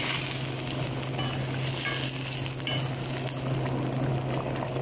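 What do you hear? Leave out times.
Chicken stew in tomato sauce simmering in a pan, bubbling with sharp pops and clicks here and there over a steady low hum.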